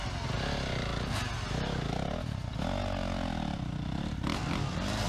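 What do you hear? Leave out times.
Several motocross dirt bikes running together, their engines revved up and down again and again so that the rising and falling engine notes overlap.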